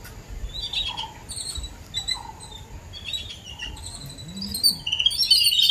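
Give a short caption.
Babblers calling around a cage of their chicks.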